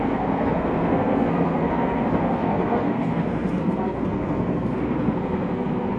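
Interior running noise of a JR 221 series electric train, heard from inside motor car KuMoHa 221-70: wheels on rail and the car's running gear make a steady rumble as the train travels at speed.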